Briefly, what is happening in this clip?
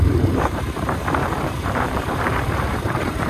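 Motorcycle engine running under way.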